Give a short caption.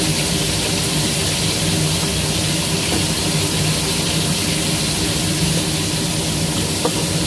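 Fish frying in hot oil in a pan, a steady sizzle, over the steady hum of a kitchen range hood fan.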